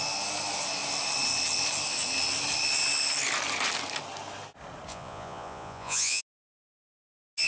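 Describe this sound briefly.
Electric motor and propeller of a HobbyZone Super Cub RC plane running with a steady high whine.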